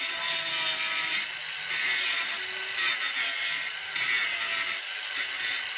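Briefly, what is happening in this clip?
Handheld angle grinder running continuously against a boat rudder: a steady grinding rasp with a motor whine underneath that shifts in pitch now and then.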